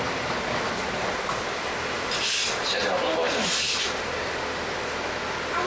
Taipei, Bus 263 broadcasting System
11 July 2009, 09:32